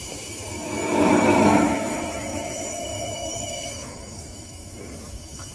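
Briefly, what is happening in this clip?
Can of Pepsi Max Cherry fizzing after a sugar-free Polo mint was dropped into it, the mint setting off a rush of bubbles.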